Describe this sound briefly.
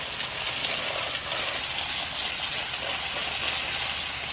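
Water spraying from a garden hose onto soil and plants.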